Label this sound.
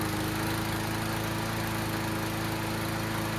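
lawn mower engine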